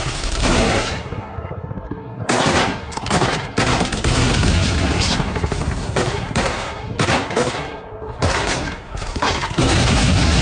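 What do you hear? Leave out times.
Battle gunfire: sustained rapid machine-gun fire.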